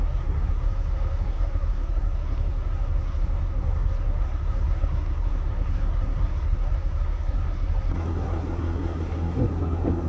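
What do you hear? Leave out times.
Log truck's diesel engine heard from inside the cab, a steady low rumble at idle.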